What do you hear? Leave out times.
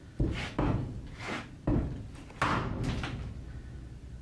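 Wooden mallet striking the back of an axe driven into a green black walnut log to split it: sharp wooden knocks in several bouts of strikes, with pauses between.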